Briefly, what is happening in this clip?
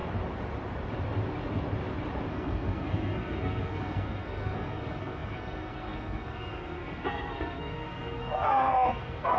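A steady low rumble, with short, effortful vocal sounds from a man squatting a heavy barbell.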